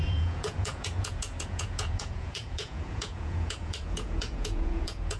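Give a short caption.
Ratchet of a band-type piston ring compressor clicking as it is worked around a piston at the cylinder bore.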